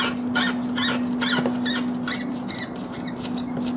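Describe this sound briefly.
Torx T30 hand tool undoing the screws that hold the throttle body to the inlet manifold, clicking in two runs of quick, evenly spaced strokes.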